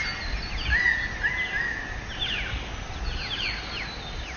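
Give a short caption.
Wild birds calling: many short calls and chirps, scattered through the whole stretch.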